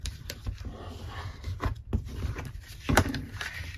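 Scored cardstock being burnished with a bone folder and handled on a craft mat: soft rubbing and paper rustling with a few light, sharp clicks, the loudest a little after three seconds in.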